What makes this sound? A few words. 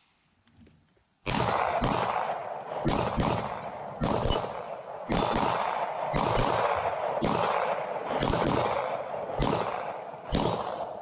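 pistol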